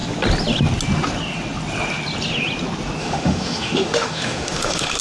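Spinning fishing reel and rod handled while a hooked fish is played: scattered faint clicks and ticks, quickening into a rattle of clicks near the end.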